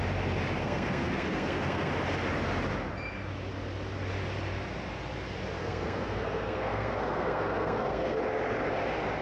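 Car wash machinery running with a steady rushing noise and a low hum. The hum drops away about three seconds in, and the noise swells again later on.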